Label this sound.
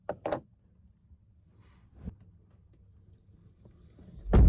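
car tailgate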